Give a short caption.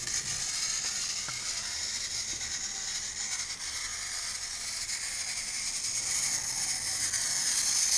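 A TrackMaster Skarloey battery-powered toy engine running on plastic track: a steady whir from its small motor and gears, with fine clicking from the wheels on the track.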